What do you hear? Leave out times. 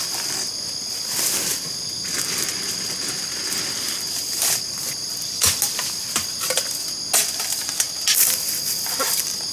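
A steady, high-pitched insect chorus drones throughout.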